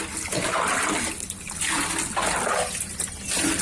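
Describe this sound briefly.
Catfish thrashing in shallow water, splashing and sloshing in short irregular bursts, several in a row.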